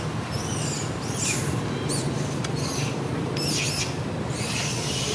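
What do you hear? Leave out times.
Repeated short, high-pitched squeaky chirps from a small animal, over a steady low hum.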